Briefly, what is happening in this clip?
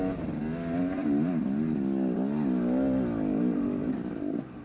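Dirt bike engine revving unevenly in quick throttle blips, its pitch swinging up and down.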